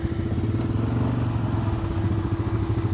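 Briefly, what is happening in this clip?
2010 Yamaha Grizzly 700 ATV's single-cylinder engine running under load on a muddy trail, its note rising and falling with the throttle.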